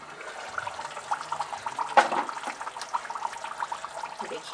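Thick fish korma gravy bubbling in a pot at a simmer, a steady run of small pops. One sharper knock about two seconds in as the glass lid is lifted off.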